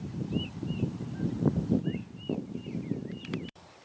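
Wind buffeting the microphone in uneven gusts, with a small bird chirping over it in short, repeated high notes. The wind noise drops away suddenly near the end.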